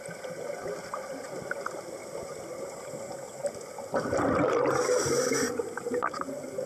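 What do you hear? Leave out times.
Scuba diver's open-circuit regulator venting exhaled breath as bubble bursts, heard underwater.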